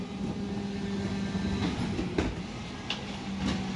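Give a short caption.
Mercedes Econic refuse lorry with a Geesink rear-end compactor running, a steady low mechanical hum from the engine and hydraulics.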